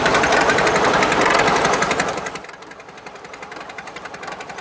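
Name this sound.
machinery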